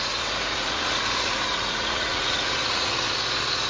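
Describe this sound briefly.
Zetor 5245 tractor's three-cylinder diesel engine running steadily under load as it climbs a steep muddy lane, towing a trailer loaded with about two and a half tonnes of fertiliser.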